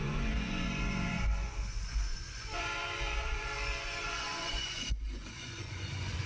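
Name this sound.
train horn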